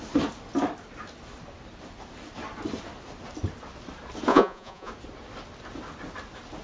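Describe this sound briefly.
A dog searching by scent among cardboard boxes.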